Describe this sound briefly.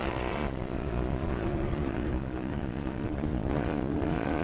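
Open-wheel race car's engine running at racing speed, heard from the cockpit.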